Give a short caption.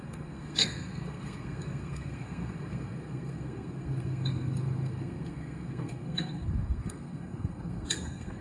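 Kitchen clatter: a few sharp clinks of dishes or utensils.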